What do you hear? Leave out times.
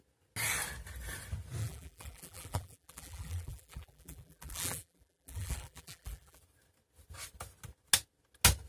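Plastic case of an HP Pavilion 15 laptop being handled and turned over on a desk: irregular knocks, clicks and scraping.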